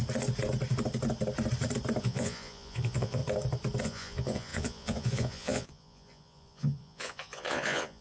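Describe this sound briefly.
Fast typing on a laptop keyboard: quick runs of light key clicks with short pauses between them.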